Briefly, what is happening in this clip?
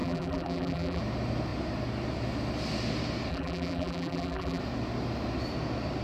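ScotRail electric multiple unit pulling out, with a steady electric hum and track rumble.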